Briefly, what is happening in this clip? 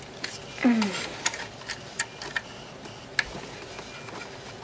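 Light plastic clicks and taps of a Transformers Jetfire action figure's parts being worked by hand during its transformation.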